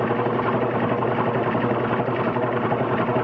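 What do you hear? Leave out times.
Steady mechanical whirring with a fast, even clatter over a low hum, unchanging throughout.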